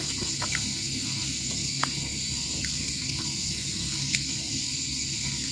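Steady high chirring of crickets with a low hum beneath, over scattered soft clicks of eating by hand: fingers tearing roti and picking semolina off a steel plate, then a mouthful near the end.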